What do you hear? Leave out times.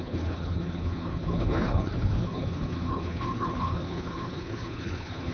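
Steady low hum and rumble of a moving cable car cabin, heard from inside.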